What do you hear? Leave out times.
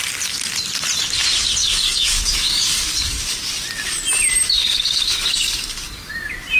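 Small forest birds calling: several short, curving whistles and one quick trill.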